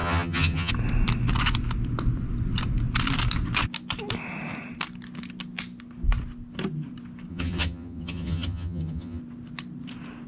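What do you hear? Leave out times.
Plastic LEGO bricks clicking and clattering in irregular sharp clicks as hands sort through loose pieces and fit them together, with several short bursts of rustling.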